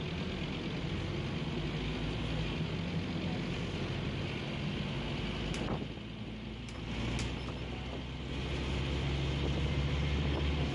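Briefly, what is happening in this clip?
Scania OmniCity bus engine and drivetrain running, heard from inside the passenger cabin while the bus is under way.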